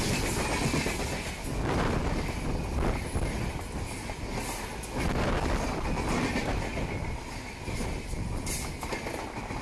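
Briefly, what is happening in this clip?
Indian Railways LHB passenger coaches rolling past at speed close by. The wheels clatter on the rails, with the noise swelling each time a bogie goes by.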